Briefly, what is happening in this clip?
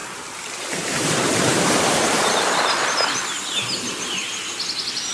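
Sea waves washing ashore.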